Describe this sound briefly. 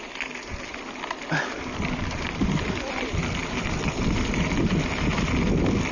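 Forever FM075 mountain bike rolling over a rocky gravel trail, with tyres crunching and scattered clicks and rattles.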